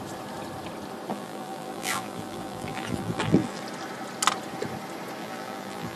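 Small boat on open water: a steady wash of water and wind around the hull, with a few knocks and clicks near the middle, the loudest a dull thump just before the halfway point.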